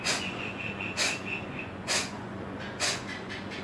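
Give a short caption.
Kapalbhati breathing.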